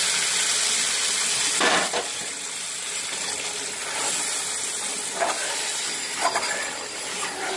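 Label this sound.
frying pan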